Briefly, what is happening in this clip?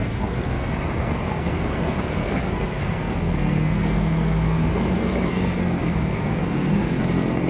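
Passenger jeepney's diesel engine pulling away and speeding up.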